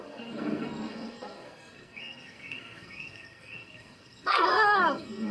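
A puppy and an adult dog play-fighting: about four and a half seconds in, a loud whining yelp that falls in pitch over about a second, then a short sharp yip near the end.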